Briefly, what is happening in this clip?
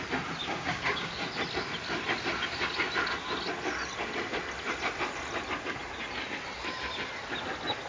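Pt47 steam locomotive working away with its train: a fast run of exhaust chuffs with steam hiss, mixed with the wheels on the rails.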